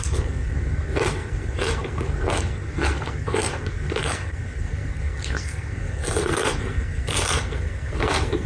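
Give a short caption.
Raw cucumber being bitten and chewed.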